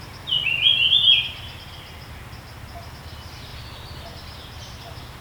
草楠濕地, 埔里鎮桃米里, Nantou County - Bird sounds
Wetlands, Bird sounds
Zoom H2n MS+XY
Nantou County, Taiwan